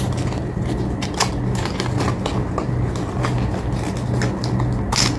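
A small cardboard box being opened and handled by hand: light, scattered clicks and rustles of cardboard and packaging, with one sharper snap about five seconds in, over a steady hum.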